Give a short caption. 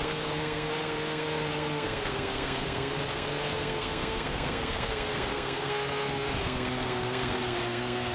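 Race quadcopter's brushless motors and propellers whining under a steady loud rushing hiss, the pitch sinking and rising with the throttle.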